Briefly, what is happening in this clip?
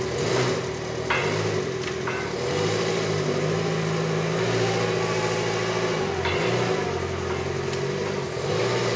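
An engine running under changing load, its note shifting up and down, with scattered metal clanks.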